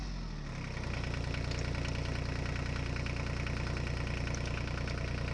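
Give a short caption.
Tractor engine running, its pitch shifting in steps.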